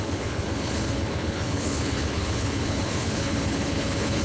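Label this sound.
passenger train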